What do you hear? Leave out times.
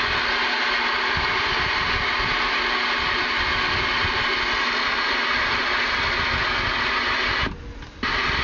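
Galaxy DX-2547 CB base station receiving band static through its speaker.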